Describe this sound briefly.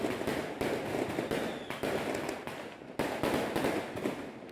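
Fireworks going off in a continuous barrage of bangs and crackles that come in surging clusters.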